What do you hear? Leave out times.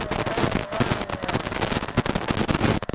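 Rally car engine running hard, heard from inside the cabin on a gravel stage, under a constant crackling clatter of gravel and stones striking the car.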